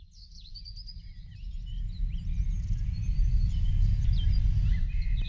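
Outdoor ambience of several birds chirping and calling over a loud, steady low rumble, fading in over the first few seconds.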